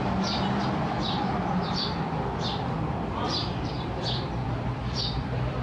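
Steady background hum and hiss, with short high chirps repeating about twice a second.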